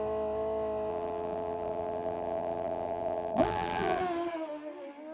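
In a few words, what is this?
motorcycle engine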